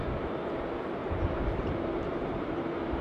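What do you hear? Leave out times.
Distant jet engines of an Airbus A330-300 running at low taxi thrust as the airliner turns to line up on the runway: a steady hum over a fluctuating low rumble.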